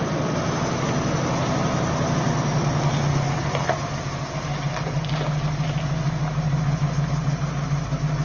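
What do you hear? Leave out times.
1971 Ford Bronco's carbureted 302 V8 running at low revs as the truck crawls over slickrock, a steady low drone.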